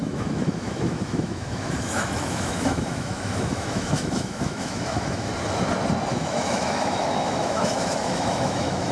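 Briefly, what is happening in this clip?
Container wagons of an intermodal freight train rolling past at close range: a loud, steady rolling noise of steel wheels on the rails.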